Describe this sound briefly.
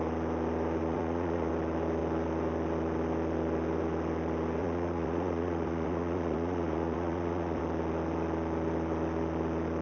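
Cessna 172's single piston engine and propeller running steadily in flight, heard from inside the cockpit.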